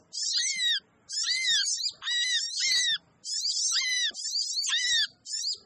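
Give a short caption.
Olive-backed sunbird (sogok ontong) lure calls: rapid, high chirps and chattering notes packed into dense runs with brief breaks, a noisy, agitated calling played to draw wild sunbirds down.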